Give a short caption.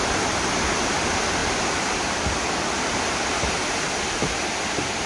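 Steady rushing wash of ocean surf breaking around rocks in a cove below.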